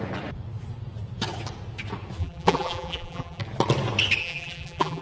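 Tennis ball striking a hard court: single sharp knocks, spaced roughly a second apart, over a low steady background hum.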